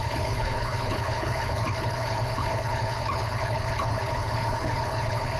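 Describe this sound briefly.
Homemade single-piston oil pump running steadily on a mini lathe.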